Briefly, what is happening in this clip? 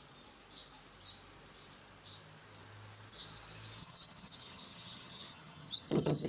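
Birds chirping, with a few sharp knocks as the hatchet head is handled. After an abrupt cut, an angle grinder with a thin cut-off disc cuts through steel: a loud, steady whine over a grinding hiss.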